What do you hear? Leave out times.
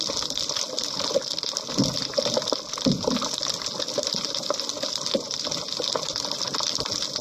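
Underwater ambience heard through a submerged camera beneath a boat hull: a steady watery hiss with dense crackling clicks and gurgling.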